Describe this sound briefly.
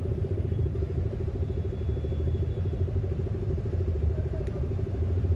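Congested city road traffic: motorcycle and car engines running close by in slow-moving traffic, a steady low rumble.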